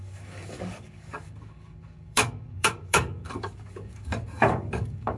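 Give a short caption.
Irregular knocks, taps and scrapes of tools and metal against a steel blanking plate under a locomotive tender, as the stuck plate is worked loose, over a faint low hum.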